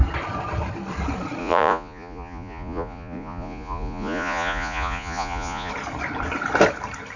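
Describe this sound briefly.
Curry masala sizzling and bubbling in a marble-coated pot on a gas stove while raw chicken pieces go in.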